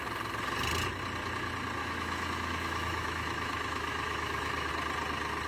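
Eicher 557 tractor's three-cylinder diesel engine running steadily while its hydraulics raise the tipping trailer bed to dump soil, with a brief louder clatter about a second in.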